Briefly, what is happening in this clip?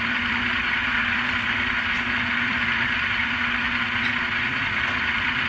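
Sound-decoder recording of a GE Tier 4 GEVO diesel idling, played through the small speaker of N-scale ET44AC model locomotives: a steady low hum under a constant hiss.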